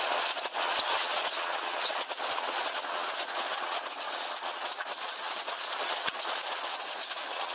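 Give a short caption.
Heavy hailstorm.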